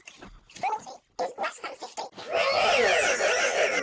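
Short, choppy bursts of chopped-up voice, then a loud, harsh, distorted noise for about the last second and a half.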